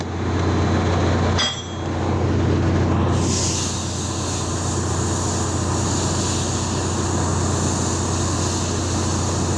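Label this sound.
machinery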